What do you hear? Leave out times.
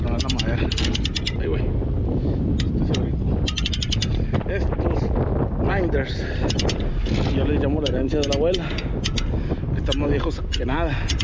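Ratchet load binders being worked on tie-down chains: many short metal clicks and chain clinks over a steady low rumble.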